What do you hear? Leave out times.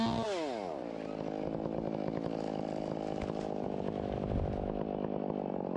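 Two-stroke chainsaw at full throttle, boring into and cutting through a large redwood trunk during felling.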